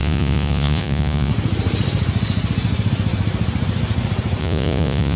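An engine idling steadily nearby, with a fast, even low throb.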